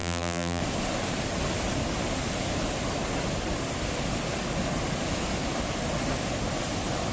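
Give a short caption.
Dam water let out through an open sluice gate into a canal, rushing in a steady, churning torrent.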